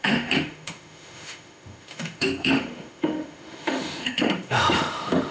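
Scattered light metallic clicks and scrapes as a chrome fitting is turned by hand onto a water heater's threaded pipe.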